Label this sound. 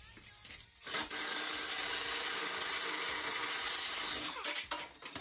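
air ratchet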